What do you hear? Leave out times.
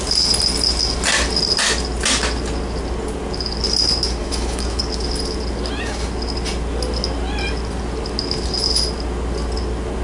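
Two young cats play-fighting in a fleece pet bed.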